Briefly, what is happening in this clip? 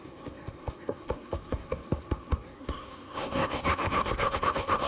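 Empty cardboard toilet-roll tube being played with by a kitten: scattered taps, clicks and scrapes.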